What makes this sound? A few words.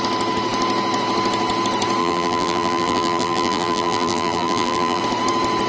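sewing machine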